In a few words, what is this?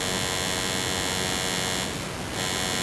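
electrical buzz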